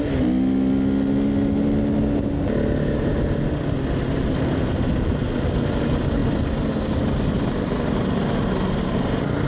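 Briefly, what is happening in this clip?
KTM 350 EXC-F's single-cylinder four-stroke engine pulling hard as the dirt bike accelerates.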